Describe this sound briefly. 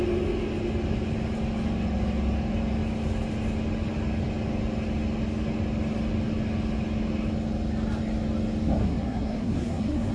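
Kawasaki Heavy Industries C151 train braking into a station.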